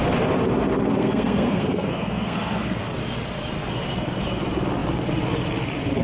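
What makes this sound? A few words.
aircraft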